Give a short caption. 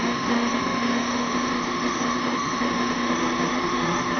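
Quadcopter's electric motors and propellers running steadily in a hover, heard from the onboard camera. A constant high-pitched whine sits over the motor hum, whose pitch wavers a little as the flight controller makes small throttle corrections.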